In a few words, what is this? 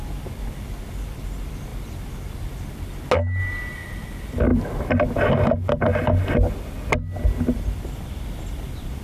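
air rifle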